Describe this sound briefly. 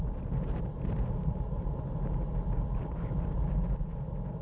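Steady low rumble of wind buffeting the bike-mounted camera's microphone as a road bike descends at speed.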